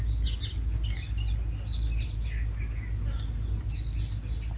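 Outdoor ambience of small birds chirping, with many short scattered chirps and quick pitch sweeps, over a steady low rumble.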